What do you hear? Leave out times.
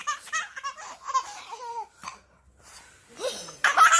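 A baby laughing hard while being tickled, in two bouts of quick, high-pitched laughter.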